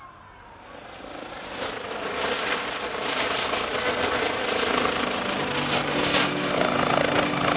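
Eurocopter EC135 air-ambulance helicopter coming in to land, its rotor and turbine noise with a beating chop growing steadily louder as it approaches and descends.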